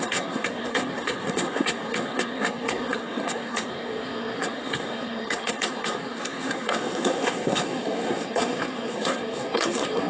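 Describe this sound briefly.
Chef's knife cutting ham into thin strips on a wooden cutting board.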